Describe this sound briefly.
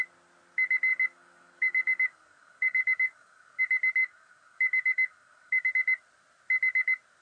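Emergency alert data header.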